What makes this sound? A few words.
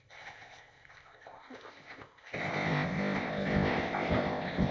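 falling snow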